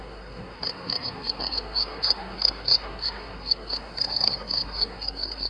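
Cricket chirping: short high chirps repeating a few times a second, over a faint steady hiss.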